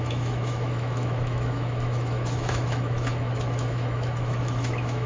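Tabletop water fountain running: water trickling and dripping over its tiers into the basin in many small, irregular patters, over a steady low hum.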